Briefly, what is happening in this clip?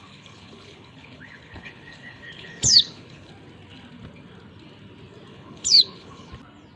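Female white-eye (pleci) calling.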